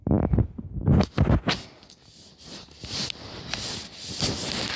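Handling noise of a handheld camera's microphone: a few loud knocks about half a second in as the camera is grabbed and moved, then scratchy rubbing and rustling against the microphone.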